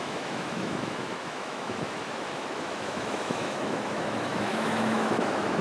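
Rough sea surf breaking and washing over a rocky shore in a steady roar of foaming water, swelling a little near the end, with wind on the microphone.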